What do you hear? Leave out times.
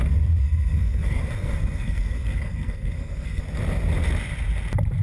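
Strong wind buffeting the camera's microphone, a gusting low rumble with scattered sharp clicks and crackles.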